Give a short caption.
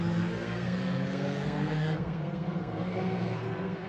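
A pack of compact-car race engines running hard around a paved oval, several pitches overlapping and sweeping up and down as the cars pass.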